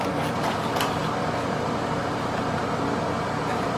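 Steady mechanical background hum, with a light click about a second in and a few faint ticks as a small cardboard product box is handled and opened.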